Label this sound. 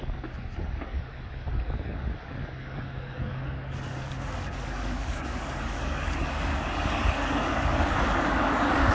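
footsteps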